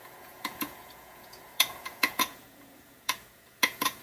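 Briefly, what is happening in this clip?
Irregular sharp clicks and taps from fingers on the plastic top and touch-control panel of a Duux ultrasonic humidifier, about a dozen in all.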